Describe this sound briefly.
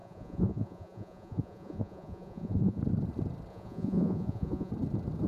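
Wind buffeting the microphone in gusts, a low rumble that swells and falls unevenly.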